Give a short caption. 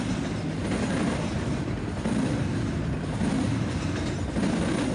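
Double-stack intermodal container train rolling past at speed: steel wheels clicking in a steady rhythm over rail joints and a junction switch.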